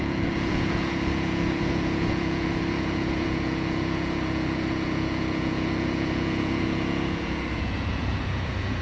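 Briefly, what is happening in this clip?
Aprilia Tuono motorcycle engine running at steady cruising revs, with wind noise from riding.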